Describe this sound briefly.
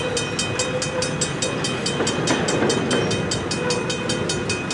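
Long double-stack intermodal container train rolling slowly past on the rails: a steady rumble with wheel clatter.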